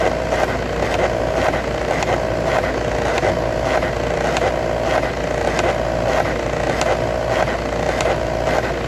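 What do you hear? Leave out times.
Small 2 W diode laser engraver at work: its stepper motors whine steadily as the head steps along the burn.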